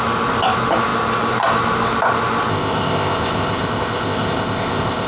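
About five light clicks and taps from hands handling fittings on the telescope's camera and focuser end, spread unevenly, with the last one near the end. A steady faint hum runs underneath.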